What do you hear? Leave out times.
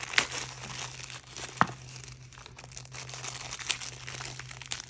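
Hands tearing open and crinkling toy blind-bag packaging, with many sharp crackles and rustles, over a faint steady low hum.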